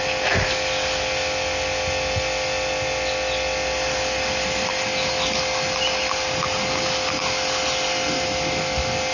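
A steady hum at a fixed pitch with a faint higher whine over it, and a few faint ticks.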